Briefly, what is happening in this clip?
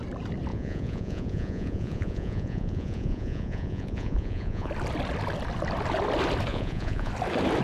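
Steady rumble of wind buffeting the microphone over shallow sea water lapping around a wader's legs.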